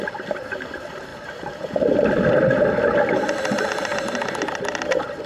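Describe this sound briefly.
Scuba diver breathing through a regulator underwater.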